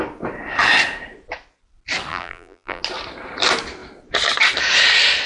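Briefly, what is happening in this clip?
Handling noise: short, irregular rustles and clicks of small objects being handled.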